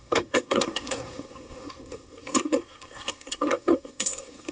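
A series of short, sharp clicks and taps from screws and hard plastic toy parts being handled, in small groups, with one brighter metallic clink a little after four seconds.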